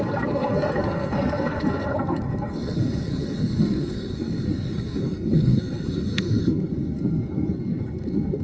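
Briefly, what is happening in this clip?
Underwater recording of a scuba diver breathing through a regulator: a steady low rumble of water.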